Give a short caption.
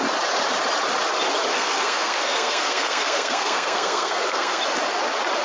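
Steady rushing outdoor background noise.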